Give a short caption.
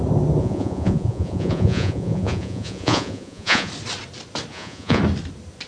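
Distant artillery bombardment.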